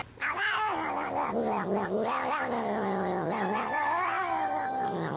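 Domestic cat yowling: one long, drawn-out call that wavers up and down in pitch, with a few brief breaks.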